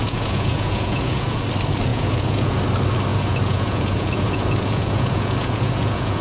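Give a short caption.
Steady cabin noise of a car cruising on an expressway, heard from inside the car: a low engine and road drone with an even tyre hiss.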